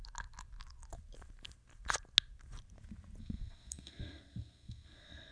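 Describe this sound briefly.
Close-miked kisses, wet lip smacks and smooches right on a microphone: a fast, irregular run of sharp clicks and pops over a low breathy rumble.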